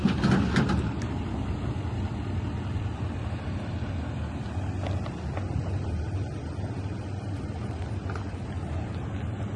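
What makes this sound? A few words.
truck engine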